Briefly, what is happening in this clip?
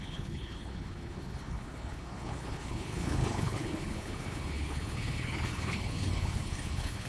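Street traffic.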